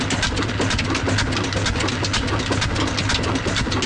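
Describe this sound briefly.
Big old horizontal diesel engine with heavy flywheels (a desi 'double engine') running steadily under load, driving a tubewell water pump by a flat belt, with a rapid even beat over a low hum.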